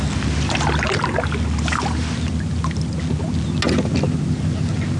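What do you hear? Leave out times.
Hobie pedal-drive fishing kayak under way on calm water: a steady low hum with a few light knocks and clicks.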